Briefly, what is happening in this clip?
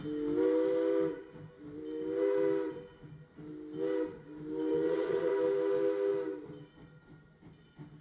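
Steam locomotive standing with steam hissing and a steady rhythmic pulsing.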